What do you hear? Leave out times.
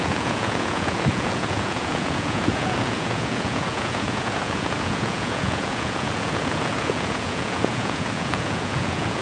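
Heavy rain falling steadily in a constant, even hiss.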